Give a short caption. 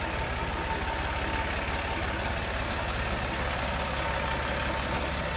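Ford 4630 tractor's three-cylinder diesel engine running steadily close by, with an even low throb.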